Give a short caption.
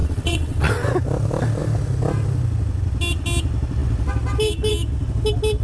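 Motorcycle engines idling in a stopped group, the nearest a Honda CBR with a Yoshimura aftermarket exhaust, with strings of short horn toots.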